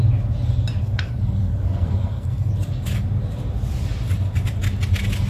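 A kitchen knife slicing watermelon flesh from the rind over a ceramic plate: scattered small clicks and taps as the blade meets the rind and the plate, with a quick run of them near the end. A steady low hum runs underneath.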